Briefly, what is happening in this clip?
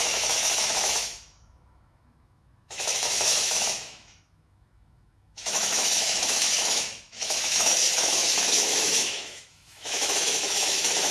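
Small electric gear motors and first-version mecanum wheels of an RC car whirring and rattling as it drives over a wood-look floor.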